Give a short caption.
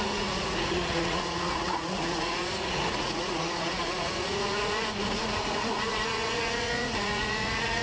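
KZ2 125cc two-stroke gearbox kart engine at racing speed, revs dropping into the corners and climbing in steps through the gears on the straights, heard from the kart itself.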